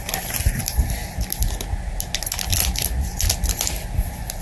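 Small plastic pin wrapper crinkling and tearing as it is handled and opened: faint, irregular crackles.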